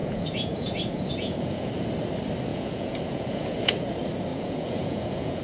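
Steady low rumbling noise of wind buffeting an action camera's microphone. About half a second to a second in come three short high chirps, and a single sharp click sounds about three and a half seconds in.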